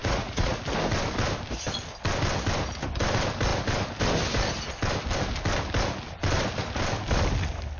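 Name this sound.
rifle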